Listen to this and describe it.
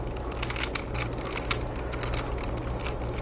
Sound effects > Objects / House appliances
TOYMisc-Blue Snowball Microphone, MCU Rubik's Cube, Playing Nicholas Judy TDC
Playing with a rubik's cube.
Blue-brand, Blue-Snowball, foley, play, rubiks-cube, toy